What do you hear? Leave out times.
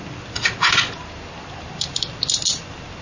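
Small magnetic balls clicking and snapping together as they are placed and built up, in scattered sharp clicks.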